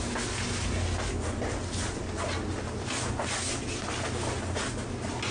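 Handling noises from a stand garment steamer: scattered clicks, knocks and short rustles as the steamer head is taken up and set against a hanging shirt, the busiest stretch about halfway through and a sharp knock near the end, over a steady low hum.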